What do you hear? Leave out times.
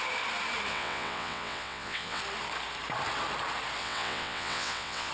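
Skate blades scraping on rink ice.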